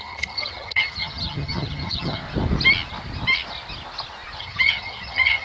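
A chorus of wetland birds calling: many short, honking calls, repeated and overlapping, with a low rumble underneath from about a second in.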